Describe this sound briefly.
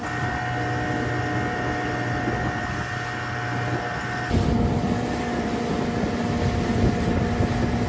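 Old two-stroke outboard motor running steadily under way on a small skiff, with water and wind noise.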